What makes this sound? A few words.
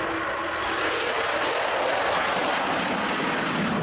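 jet aircraft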